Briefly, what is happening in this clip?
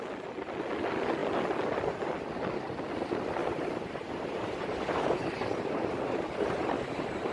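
Wind buffeting the microphone while riding on a moving motorbike, with the motorbike's engine and passing traffic running underneath as a steady rush.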